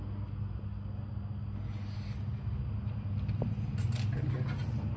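A steady low background hum. From about halfway in, a utility knife scrapes and clicks as it cuts thin cigarette-box card.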